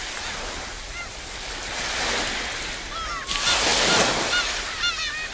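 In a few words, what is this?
ocean waves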